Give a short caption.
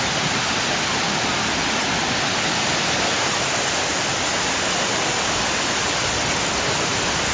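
Steady rushing of Shiraito Falls: many thin streams of water pour down a wide rock wall into the pool below.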